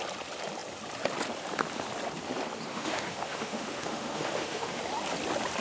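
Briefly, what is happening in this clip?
Hot spring water welling up from the bottom of an iron-red, rock-lined pool and bubbling at the surface.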